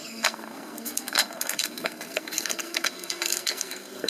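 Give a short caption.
Irregular sharp clicks and light knocks of a wooden lantern frame and a plastic lamp socket being handled and fitted together.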